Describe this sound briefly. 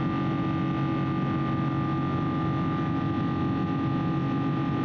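Steady cabin noise of a Boeing 777-300ER climbing after takeoff: the drone of its GE90 engines and the rush of air past the fuselage, with several constant humming tones running through it.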